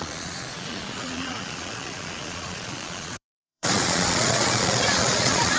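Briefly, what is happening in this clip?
Steady rushing of mountain water running down a rocky slope.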